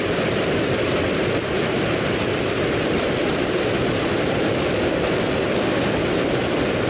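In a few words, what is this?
creek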